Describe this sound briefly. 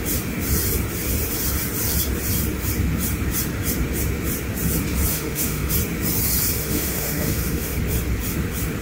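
White bamboo tea whisk (chasen) being worked through matcha in a tea bowl.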